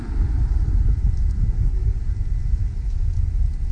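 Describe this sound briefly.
Road traffic, cars passing along a street over a steady low rumble.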